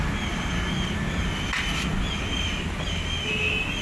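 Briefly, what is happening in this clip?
Small birds chirping in short, wavering calls in the background over a low steady hum.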